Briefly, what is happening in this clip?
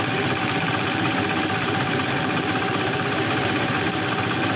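Home-movie film projector running: a steady, rapid mechanical clatter with a constant hum, unchanging through the shot changes of the silent reel being played back.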